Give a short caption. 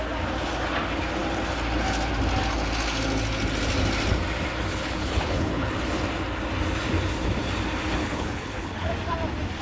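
A heavy diesel truck engine running steadily on a construction site, a low continuous rumble, with indistinct voices in the background.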